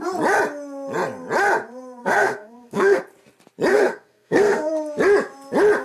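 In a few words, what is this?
dog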